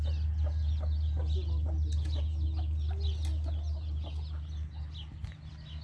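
Chickens clucking, with many quick high chirps throughout, over a steady low hum.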